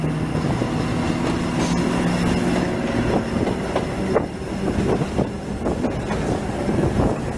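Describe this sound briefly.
Passenger train running over the tracks.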